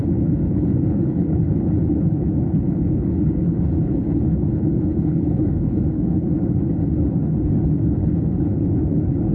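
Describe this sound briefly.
Steady low cabin drone of a passenger plane's engines and rushing airflow during the climb after takeoff, heard from inside the cabin.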